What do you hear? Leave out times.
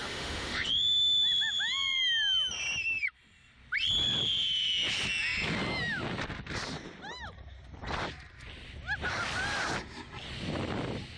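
Two riders on a slingshot reverse-bungee ride screaming as they are launched and flipped.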